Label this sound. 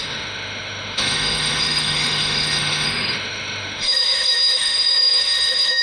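telephone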